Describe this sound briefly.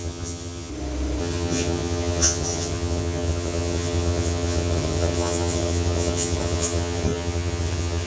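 A motor's steady hum.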